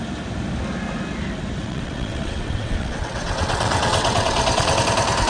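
Street traffic: a steady low rumble of vehicle engines, growing louder with an added hiss from about halfway through as a vehicle comes close.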